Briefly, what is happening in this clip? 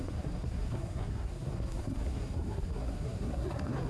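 Motorcycle engine pulling away and accelerating.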